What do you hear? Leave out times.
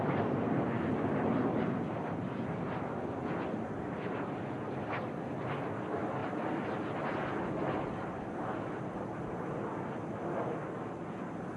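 Jet noise from Kawasaki T-4 trainers, each with twin F3 turbofans, flying aerobatics overhead.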